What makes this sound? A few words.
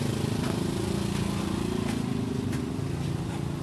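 engine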